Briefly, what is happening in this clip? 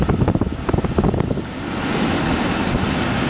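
Jeep engine running at low speed as the vehicle crawls along a rocky off-road trail, heard from inside the cab.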